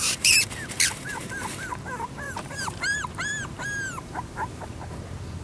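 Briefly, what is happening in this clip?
Shiba Inu puppy whimpering.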